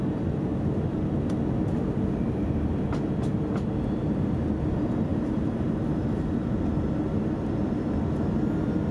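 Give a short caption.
Steady cabin noise inside an Airbus A319 during its arrival descent: a constant low rumble of the engines and airflow.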